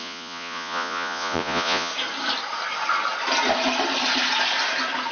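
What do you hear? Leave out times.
Toilet flushing, set off by an RSTO automatic sensor flusher: water rushes into the bowl.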